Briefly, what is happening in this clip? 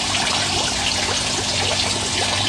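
Water trickling and bubbling steadily in a shallow tarpaulin crayfish tank.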